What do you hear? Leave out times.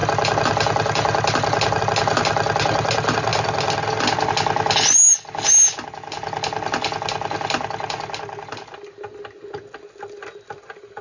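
Märklin 16051 live-steam compound model engine running.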